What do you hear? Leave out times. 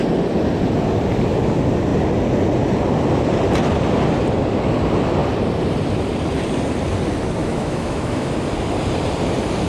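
Rough sea surf breaking and washing over shore rocks in a steady, continuous rush, with wind rumbling on the microphone.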